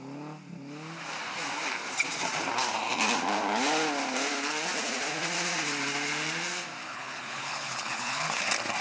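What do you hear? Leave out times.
Rally cars at full throttle, one after another, engines revving high and rising and falling in pitch through gear changes and lifts.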